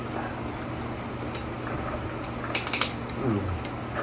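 Thin plastic water bottle being handled, giving a few short crinkling clicks a little before three seconds in, over a steady low room hum. A short falling 'mm' from a voice follows just after.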